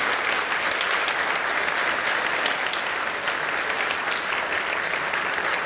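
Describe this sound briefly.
Audience applauding.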